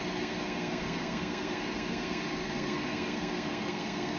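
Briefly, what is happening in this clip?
Steady hum of a ship's deck crane machinery, heard from inside the operator's cab, with several steady tones.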